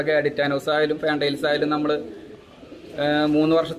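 Pigeons cooing under a man's speech.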